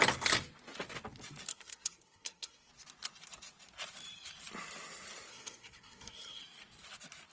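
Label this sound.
hand tools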